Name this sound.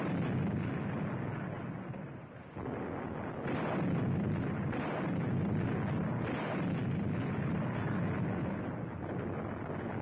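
artillery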